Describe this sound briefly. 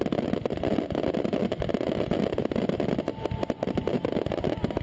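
Fireworks display firing a rapid barrage of aerial shells: dense, overlapping bangs and crackle with no gaps between them.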